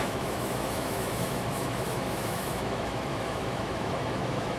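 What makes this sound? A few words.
background noise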